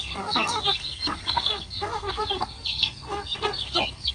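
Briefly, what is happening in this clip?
A flock of chickens feeding: many chicks peeping in a dense, continuous high chatter.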